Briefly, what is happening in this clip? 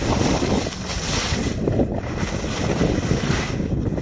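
Wind rushing over the microphone of a pole-mounted camera during a downhill ski run.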